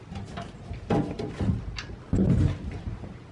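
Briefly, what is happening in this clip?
Handling noise of a desktop PC's sheet-metal case and parts being moved on a table: scattered clicks, knocks and scrapes.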